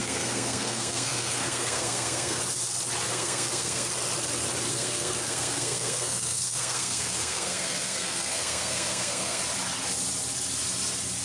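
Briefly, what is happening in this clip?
Superior 1/4 HP submersible thermoplastic utility pump running in shallow, shampoo-diluted bathwater, a steady motor hum under the rush of pumped water.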